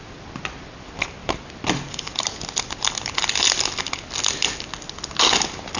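Foil wrapper of a 2015 Select Soccer trading-card pack being torn open and crinkled. A few light clicks come first, then from about two seconds in the crinkling and tearing turn dense, with the loudest rip near the end.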